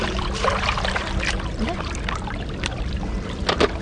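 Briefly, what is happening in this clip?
Water splashing and sloshing, with many small sharp splashes, as live goldfish are handled and flap in a plastic tub of water.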